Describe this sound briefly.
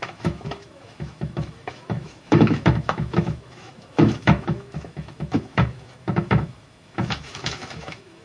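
Hands working seasoning into whole fish in a plastic box: irregular soft taps and knocks of the fish and box against the tray.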